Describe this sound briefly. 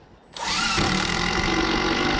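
Cordless impact driver driving a screw through a steel Simpson Strong-Tie into a wooden beam: a couple of knocks.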